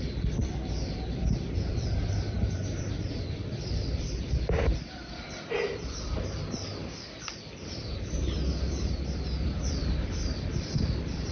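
Birds chirping in a rapid, continuous series of short high chirps, over a low rumble. Several sharp knocks break in, the loudest about halfway through.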